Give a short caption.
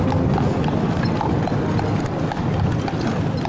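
A carriage horse's hooves clip-clopping on a paved street, with voices in the background.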